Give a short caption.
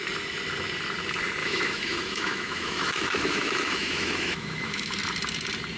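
Toy car-carrier truck pushed by hand across a wooden floor: its plastic wheels rolling and rattling.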